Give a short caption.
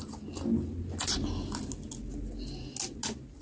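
Close-miked chewing and biting of raw guava: wet mouth sounds broken by many sharp crunches as the firm fruit is bitten into and chewed.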